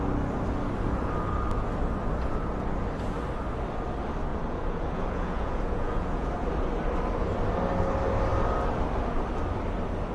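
Heavy construction machinery running, a steady dense engine rumble with faint whining tones over it.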